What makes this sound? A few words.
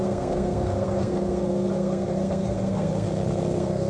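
motorcycle engine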